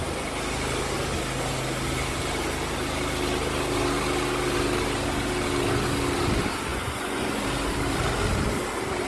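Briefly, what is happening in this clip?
Petrol engine of a Woodland Mills HM126 portable bandsaw mill running at working speed while the band blade cuts along a live oak log.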